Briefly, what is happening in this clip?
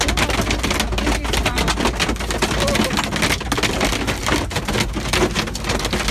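Hail and rain hitting the truck cab's windshield and roof in a loud, continuous, rapid clatter. A steady low rumble from the moving truck runs underneath.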